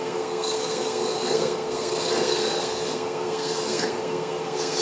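Wood lathe running with a steady hum while a turning tool takes a light peel cut across the outside of a spinning soft white maple box part, the shavings hissing off in three passes: about half a second in, around three seconds in, and near the end.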